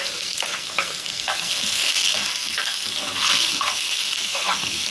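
Chopped onion and garlic sizzling in hot oil in a metal pan, the onion just added and starting to soften. It is stirred, with short scrapes and clicks of the utensil against the pan now and then.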